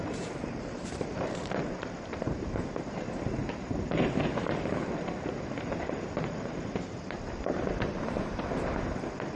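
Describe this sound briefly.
Distant firecrackers and fireworks going off across a city: irregular sharp bangs and pops, each trailing a short echo, over a constant din of many more far-off crackers.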